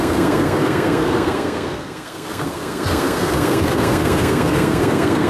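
Sea waves breaking and washing up the beach, the surf swelling twice: once at the start and again from about three seconds in.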